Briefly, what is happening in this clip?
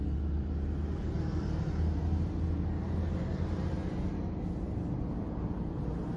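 Air compressor running steadily to feed a gravity-cup paint spray gun: a constant low hum, with air hissing from the gun.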